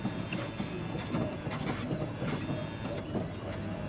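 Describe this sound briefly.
Pogo stick bouncing on a concrete driveway.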